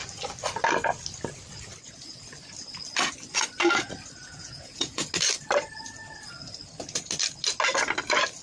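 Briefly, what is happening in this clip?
Machete splitting bamboo into thin slats.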